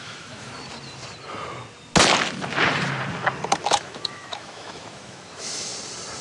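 A single rifle shot from a scoped rifle, loud and sudden, with a short echoing tail, about two seconds in. It is followed by a couple of sharp clicks about a second and a half later.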